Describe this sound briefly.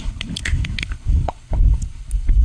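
Close kisses and smooches on a microphone: a quick run of sharp, wet lip smacks and pops.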